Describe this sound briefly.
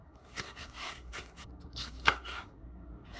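Irregular knife cuts and scraping on a cutting board during food prep, sharp knocks spaced unevenly with rubbing between them.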